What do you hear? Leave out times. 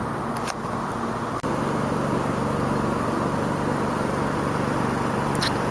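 Steady low mechanical drone of running machinery, with a constant low hum under an even wash of outdoor noise.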